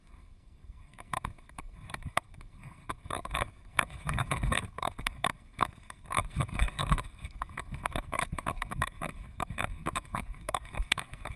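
Dense, irregular clatter of clicks and knocks from a GoPro strapped to a Doberman's back, jostling in its mount as the dog moves over bare rock. It starts about a second in and is heaviest in the middle, with some low thumps.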